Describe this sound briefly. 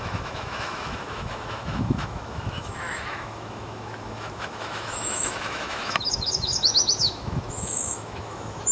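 Songbirds singing outdoors.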